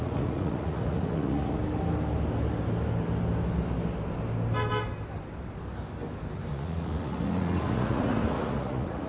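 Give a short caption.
City street traffic: vehicle engines growing louder as they come close and pass.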